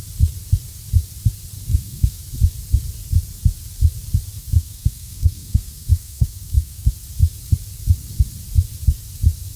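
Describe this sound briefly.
Human heartbeat recorded close up.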